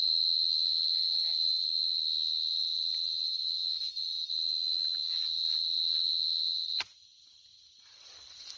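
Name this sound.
cricket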